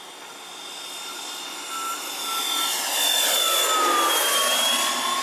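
Electric ducted fans (Schübeler 120 mm) of a large RC Airbus A350 scale model on a low fly-by: a whine over a rush of air that grows louder, peaks about three and a half seconds in, then drops in pitch as the model passes and moves away.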